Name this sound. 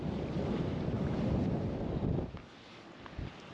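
wind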